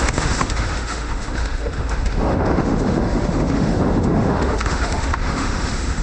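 Downhill mountain bike rattling and clattering over a rocky dirt track, with many quick knocks from tyres and frame hitting stones, over a steady low rush of wind on the camera microphone.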